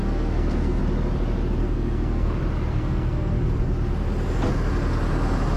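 John Deere 17G mini excavator's diesel engine running steadily, with a single short knock about three-quarters of the way through.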